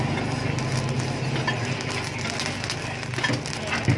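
Charcoal forge fire crackling with scattered sharp pops as a rebar blade heats in the coals, over a steady low hum.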